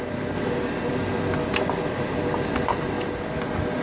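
Steady low room hum with a few faint, sharp clicks from handling the desk phone and its barrel power plug.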